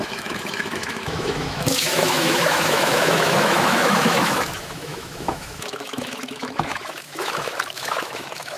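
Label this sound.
pouring water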